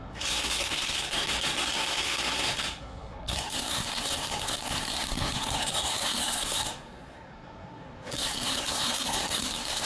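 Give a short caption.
Arc welding on steel.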